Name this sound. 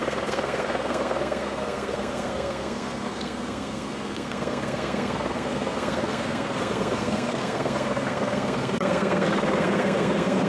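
engine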